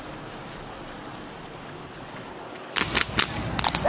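Steady hiss of wind and sea on open water. About three seconds in it cuts abruptly to a louder outdoor scene with several sharp knocks.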